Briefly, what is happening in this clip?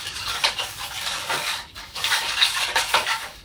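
Soft rustling of artificial pine branches and scraping of floral wire, in a string of short bursts, as wire is wrapped around a branch to fix a large bauble into the tree.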